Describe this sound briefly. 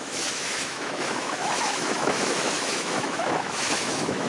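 Wind rushing over the microphone with the wash of water on open sea, swelling and easing in gusts.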